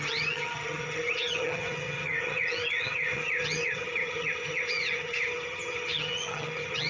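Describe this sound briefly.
Caged songbird chirping and whistling: many quick rising and falling notes.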